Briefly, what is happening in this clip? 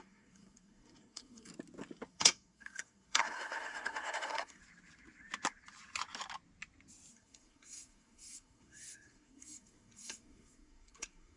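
Camp coffee gear being handled: scattered clicks, taps and clinks of metal pots and containers.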